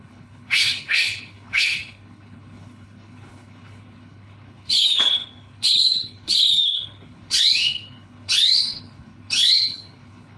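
Caged songbird giving a series of sharp, falling chirps: three in quick succession, a pause of about three seconds, then seven more at about one a second, over a faint steady low hum.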